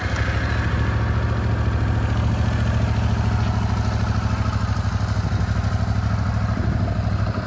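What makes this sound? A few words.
motorcycle engine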